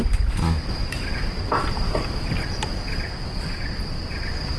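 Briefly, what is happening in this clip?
Insects chirring in a steady high-pitched tone.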